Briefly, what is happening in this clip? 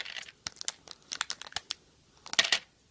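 Handling of candy on a plastic Lego baseplate: scattered crinkles of plastic candy wrappers and small clicks of jelly beans being set down, in short irregular bursts.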